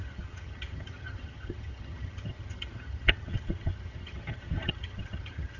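Bicycle rolling along a concrete road, heard close up: scattered light ticks and clicks from the bike with no steady rhythm, over an intermittent low rumble.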